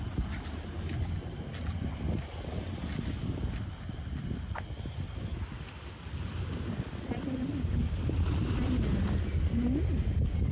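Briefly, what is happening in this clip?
Wind buffeting the microphone on a breezy seafront.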